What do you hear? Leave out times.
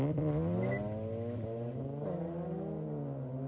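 Two cars idling at a drag-race start line, their engines running steadily for most of the time.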